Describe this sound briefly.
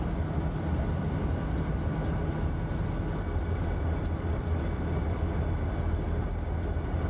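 Union Pacific double-stack freight train's diesel locomotives idling while the train stands for a crew change: a constant low rumble and hum with no break.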